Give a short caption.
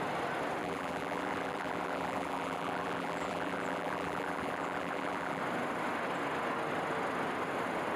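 Steady, distant traffic noise from the town below.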